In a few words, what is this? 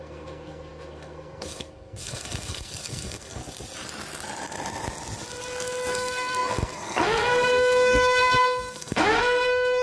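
welding arc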